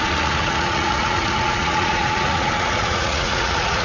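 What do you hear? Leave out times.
1980 VAZ 2101's 1.2-litre inline-four engine idling steadily.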